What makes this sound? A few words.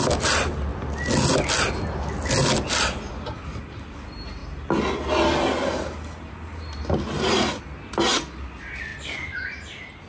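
scraping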